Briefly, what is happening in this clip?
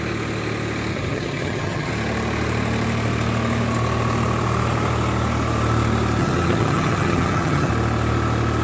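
Swaraj 744 tractor's three-cylinder diesel engine running steadily under load, driving a threshing machine whose drum adds to the noise.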